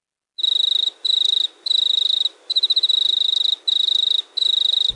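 An insect chirping in high, rapid trills, repeated in bursts of half a second to a second with short gaps between them; it starts about half a second in.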